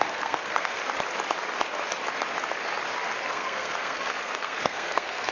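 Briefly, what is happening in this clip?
A large crowd applauding in a school gymnasium: a long, steady round of clapping that does not let up.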